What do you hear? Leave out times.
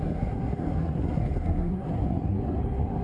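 Motorcycle riding steadily along a road, its engine running under a constant rush of wind and road noise. The level holds even, with no sharp events.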